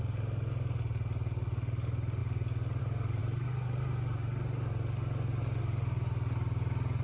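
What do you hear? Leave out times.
ATV engine running steadily while under way.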